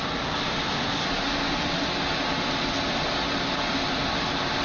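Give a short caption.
Steady whirring drone of a ventilation fan.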